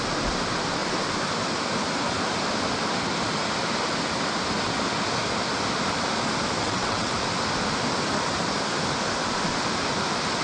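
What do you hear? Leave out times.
Steady rush of a fast-flowing river, an even wash of water noise that does not change.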